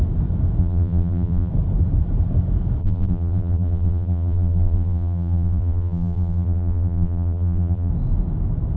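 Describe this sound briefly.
Steady in-cabin road noise of a car cruising at highway speed: a constant low rumble of tyres and engine with wind hiss, plus a few faint clicks.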